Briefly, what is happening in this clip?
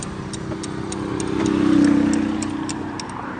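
A motorcycle engine idles with a rapid, even pulse.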